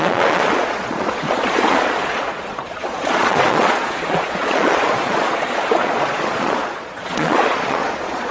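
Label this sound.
waves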